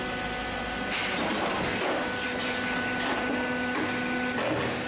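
Injection moulding machine running with a steady hum from its hydraulic drive. From about a second in comes a series of knocks and rushing noises as the mould closes for the next shot.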